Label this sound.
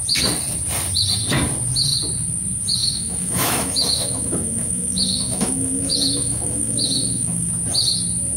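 bird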